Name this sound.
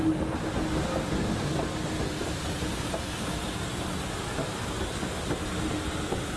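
steam train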